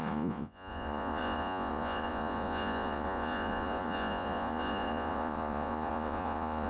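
Wind buffeting the microphone, cut off abruptly under a second in. Then the steady low rumble of a freight train hauled by diesel locomotives, with faint high-pitched tones coming and going.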